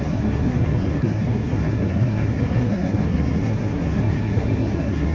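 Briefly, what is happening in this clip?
River passenger boat's engine running with a steady low drone under a constant hiss, heard from the open deck while under way.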